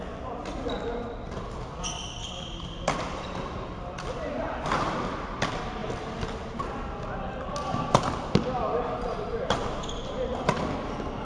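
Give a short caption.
Badminton rally: racket strings striking a shuttlecock in sharp, irregular cracks, with footfalls on the court floor, over voices in a large hall.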